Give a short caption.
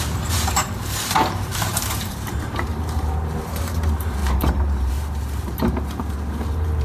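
Daytona hydraulic floor jack being rolled across a concrete floor under a car.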